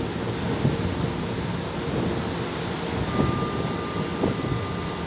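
Subway train standing at an underground platform: a steady low rumble of its running equipment, echoing in the station. A thin steady high whine joins a little over three seconds in.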